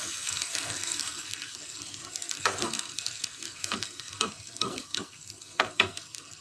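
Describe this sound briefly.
Water and oil sizzling in a hot wok of tofu and tempeh, the sizzle dying down steadily as the water heats. A metal spatula stirs, scraping and knocking against the pan.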